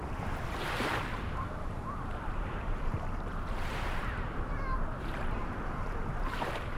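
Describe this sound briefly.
Steady wash of water noise.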